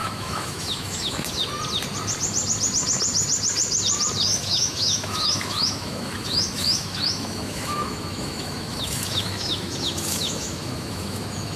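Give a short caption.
Small birds singing and calling.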